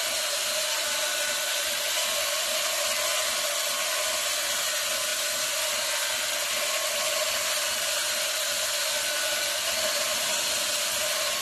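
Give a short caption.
220 V electric chainsaw running steadily under load, its chain cutting through a masonry block, with a constant whine and no change in speed.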